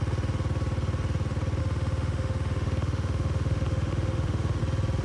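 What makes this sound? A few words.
hand tractor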